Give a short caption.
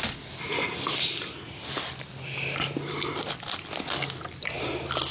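Close-miked eating: crunchy bites and chewing of fried chicken fingers and crinkle-cut fries, a rapid scatter of short crackles and crunches throughout.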